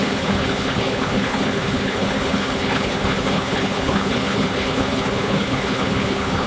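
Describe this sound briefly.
Honda CR-V engine idling with the freshly rebuilt air-conditioning compressor clutch and pulley turning, and no hum from the clutch bearing.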